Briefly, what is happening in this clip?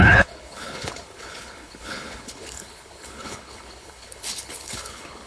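Pack of dog-like film creatures.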